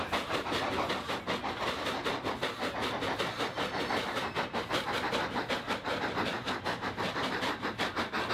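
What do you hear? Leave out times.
Bellerophon, an 1874 Haydock Foundry steam tank locomotive, working past with a train of hopper wagons: a continuous, loud rhythmic clatter of the wagons rolling and rattling over the track, with the engine's working steam running underneath.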